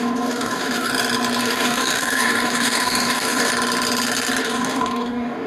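Wood lathe running with a steady hum while a hand-held turning tool scrapes the spinning wood, a rough cutting noise that builds just after the start and stops about four and a half seconds in as the tool is lifted off.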